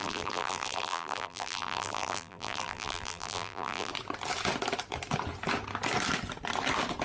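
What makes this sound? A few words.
plastic packet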